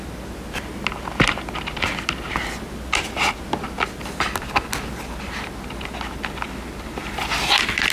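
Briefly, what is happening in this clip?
Hands handling a leather wallet piece and pressing small metal snap-fastener parts into its holes.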